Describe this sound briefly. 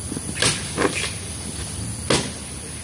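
Sharp chopping strikes of a long-poled harvesting blade cutting into oil palm frond stalks in the crown.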